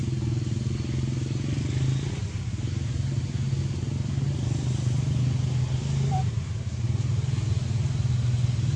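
An engine running steadily at an even, low pitch, with no revving.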